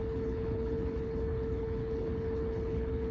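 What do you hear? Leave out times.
Airliner's underwing turbofan engine and the rush of air, heard from inside the passenger cabin: a steady, loud noise with one strong, unwavering hum running through it.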